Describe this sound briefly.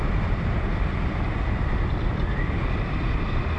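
KTM 1090 Adventure motorcycle's V-twin engine running at speed, with steady low rushing noise.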